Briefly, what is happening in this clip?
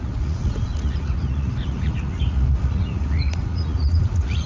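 Sulphur-crested cockatoos foraging in grass.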